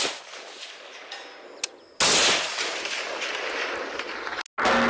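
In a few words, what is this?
gunshot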